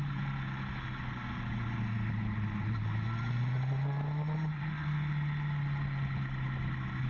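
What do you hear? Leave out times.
Motorcycle engine at speed, heard from an onboard camera: its note holds, drops several times and climbs back as the rider works the throttle and gears through bends. Steady wind rush runs under it.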